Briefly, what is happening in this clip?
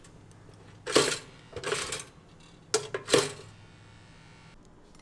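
Stainless steel two-slice toaster being loaded with bagel-thin halves and its lever pushed down: a series of sharp metallic clicks and clacks as the bread carriage drops and latches.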